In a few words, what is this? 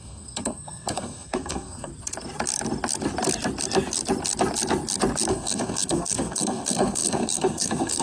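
ratchet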